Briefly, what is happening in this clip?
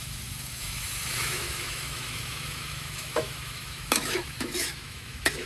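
Pig's liver stir-frying in a steel wok, sizzling steadily, with a metal spatula scraping and clacking against the wok in sharp strikes.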